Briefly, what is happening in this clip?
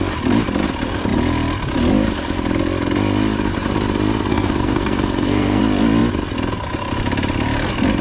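Enduro dirt bike engine running at low speed.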